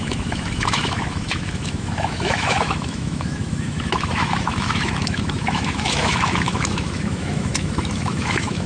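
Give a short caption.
Hands sloshing and splashing in shallow muddy water, with scattered small splashes and clicks over a steady low rumble.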